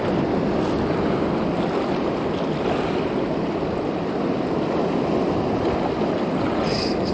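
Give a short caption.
Seawater washing and churning over shore rocks, a steady surf noise.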